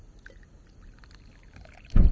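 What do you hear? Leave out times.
Coffee poured from a glass drip server into a ceramic mug.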